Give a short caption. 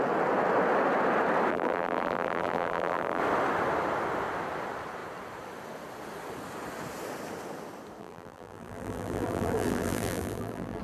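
Ocean surf surging up a beach of black basalt cobbles and drawing back, with the stones tumbling and clattering in each wave.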